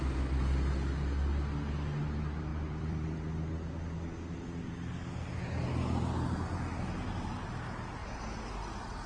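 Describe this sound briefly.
Fire engine driving past.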